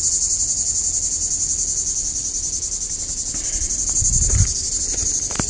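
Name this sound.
insects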